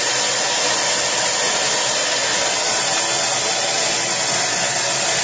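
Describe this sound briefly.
Steady, loud rushing noise of an electric fan or blower running continuously without change, like a hair dryer.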